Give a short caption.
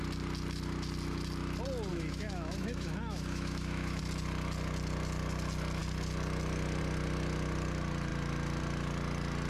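Engine-driven two-inch high-pressure water pump running steadily at speed, feeding a big field sprinkler.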